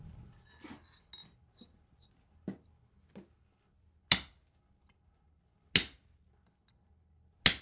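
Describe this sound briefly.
Hand hammer forging a glowing wrought iron bar on an anvil: a few lighter blows with a short metallic ring.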